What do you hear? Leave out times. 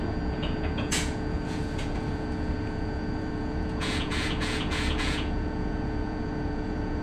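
Cabin hum of an electric bus standing in traffic: a steady electrical hum with several fixed tones from its onboard equipment.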